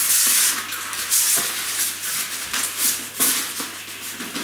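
Rustling and scraping of cardboard and packing material as hands rummage inside an opened box, in several irregular bursts.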